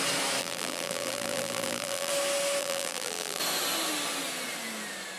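Miele S7 upright vacuum cleaner running steadily, then switched off about halfway through, its motor whine falling in pitch as it winds down. The sound cuts off abruptly just before the end.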